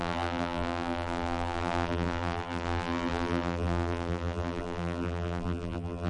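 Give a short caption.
Container freight train's wagons rolling past on the rails.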